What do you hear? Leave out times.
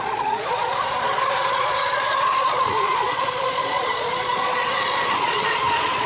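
Several radio-controlled Mini Mono racing boats running at speed, their motors making a steady whine that wavers up and down in pitch as the boats race and turn.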